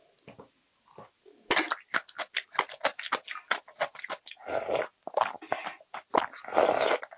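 Close-miked eating sounds: a run of crisp, crunchy chews of cucumber kimchi, then wetter slurps of pepper ramen broth and rice taken from a wooden spoon.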